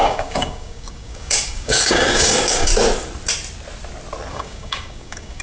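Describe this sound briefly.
Metal clinks, taps and scrapes of Caterpillar D2 fuel injection pump units being handled and set down by hand onto the cast-iron pump housing.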